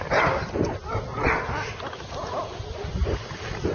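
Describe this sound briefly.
Tajik native shepherd dogs giving scattered barks and yelps.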